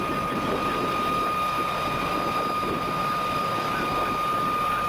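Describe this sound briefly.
MiG-15UTI jet trainer's turbojet engine running at idle on the ground, a steady high whine.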